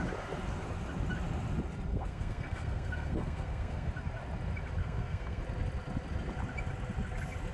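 Vehicle running slowly along a dirt track, a steady low rumble of engine and tyres, with wind buffeting the microphone.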